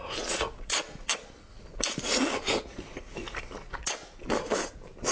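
Close-miked mouth sounds of eating sauce-glazed braised pork belly (bazi rou): wet chewing, slurping and lip-smacking in an irregular run of short smacks.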